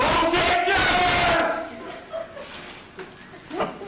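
A person's loud, drawn-out yell lasting about a second and a half, then falling away to quieter sound.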